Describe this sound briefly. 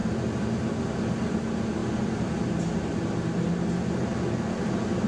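GM 3.1 V6 engine running steadily, heard close up at the front of the engine by the serpentine belt and pulleys: a continuous mechanical hum and hiss with a few faint ticks.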